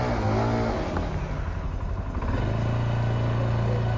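Engine of a 176 cc GA200 ATV running while being ridden, its pitch swinging up and down in the first second or so, then settling into a steady low drone.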